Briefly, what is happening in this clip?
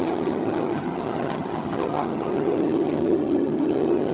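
Long freight train of hopper wagons, hauled by an electric locomotive, passing close at speed.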